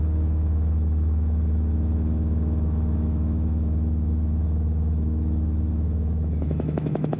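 Steady aircraft engine drone, a low even hum. About six and a half seconds in, a helicopter's rotor chop comes in, a fast even beating.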